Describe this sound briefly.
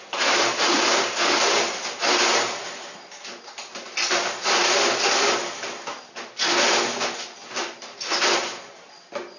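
Folding wire dog crate rattling and scraping in irregular bursts as the dog inside moves about on its floor.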